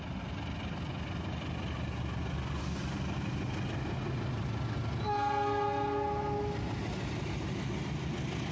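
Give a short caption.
CC 206 diesel-electric locomotive passing at speed with a container freight train.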